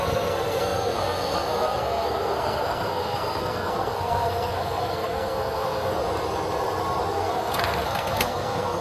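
A train running steadily along the track with a continuous rumble and rattle, and a few sharp clicks about eight seconds in.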